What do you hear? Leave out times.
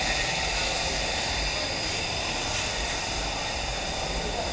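A steady low rumble with indistinct voices of people in the background, and a constant high-pitched whine.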